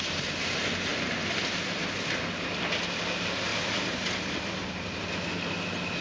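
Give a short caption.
Diesel heavy machinery running steadily with a low hum and a faint high whine, with occasional sharp metal clanks from scrap steel being handled.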